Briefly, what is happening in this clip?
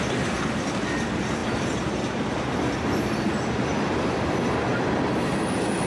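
Freight train cars rolling past close by: a loud, steady rumble of steel wheels on rail with clickety-clack over the rail joints.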